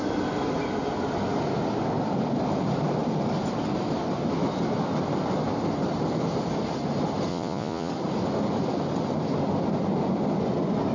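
A Class 66 diesel-electric freight locomotive passes close by with its engine running, followed by a long train of open box wagons rolling through with a steady clatter of wheels over the rail joints.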